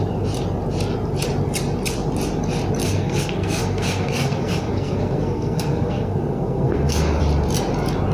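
Hand trigger spray bottle squirting water in quick short hisses, about three a second, with a pause of a couple of seconds midway before the squirting resumes.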